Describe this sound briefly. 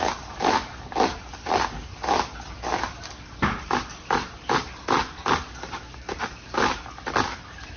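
Kitchen knife chopping an onion on a plastic cutting board.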